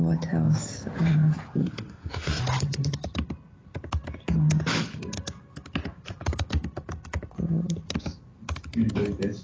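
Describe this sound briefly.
Typing on a computer keyboard.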